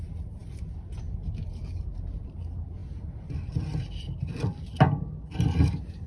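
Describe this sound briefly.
Rubbing, scraping and rustling with light knocks as materials are handled, in two spells.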